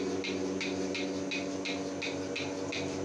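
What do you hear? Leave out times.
Engine-driven bucket milking machine running.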